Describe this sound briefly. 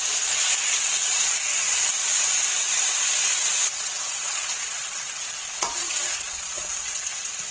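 Freshly washed joha rice sizzling as it fries in hot oil and ghee in a steel pan while being stirred with a metal spoon; the wet grains hitting the hot fat give a loud hiss.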